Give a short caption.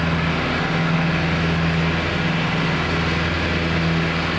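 Antique farm tractor's engine running steadily at one constant pitch while pulling a weight sled down the track.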